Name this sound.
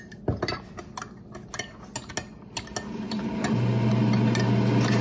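coffee maker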